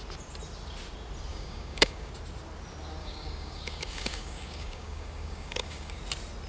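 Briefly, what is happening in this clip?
A knife blade carving a wooden bow-drill fire board: sparse, faint clicks and short cuts as the notch is cut into the wood.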